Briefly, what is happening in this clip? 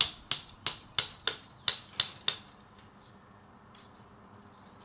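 Thin bamboo strips clicking and rustling as they are woven by hand into the base of a bamboo fish creel.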